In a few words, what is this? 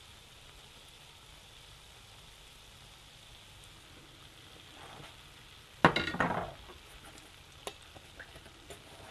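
deep frying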